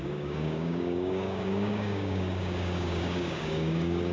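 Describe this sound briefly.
Daihatsu Feroza's engine revving, its note rising and falling, as it drives through a muddy puddle with water splashing.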